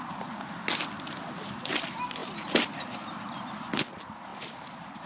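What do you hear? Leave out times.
Footsteps through grass, irregularly spaced, with several sharper clicks and knocks among them.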